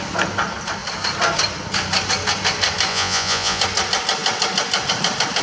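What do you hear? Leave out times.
Diesel engines of Komatsu heavy equipment running under work: a PC200 excavator digging with a fast, even pulsing in the engine sound.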